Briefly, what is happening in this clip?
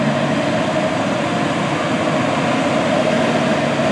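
Case IH Steiger 620 Quadtrac's diesel engine working hard as it pulls a ripper through hard, dry ground, a steady drone with track and tillage noise.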